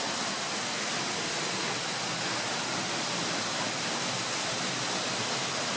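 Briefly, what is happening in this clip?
Seljalandsfoss, a 60-metre waterfall, heard from behind its falling curtain of water: a steady, loud rush of water.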